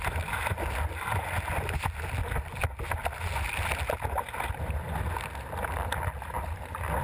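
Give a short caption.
Water rushing and splashing against a kiteboard as it planes, mixed with wind buffeting the camera mounted on the board.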